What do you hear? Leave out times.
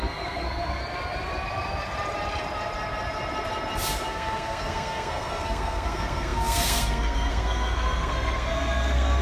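Class 66 diesel locomotive with its two-stroke EMD engine working under power as it pulls a freight train away.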